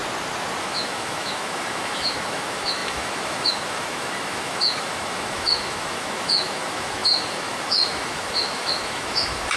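A small bird gives a series of short, high single chirps, irregularly spaced about once or twice a second and getting louder over the second half, over a steady faint hiss. A single sharp click comes near the end.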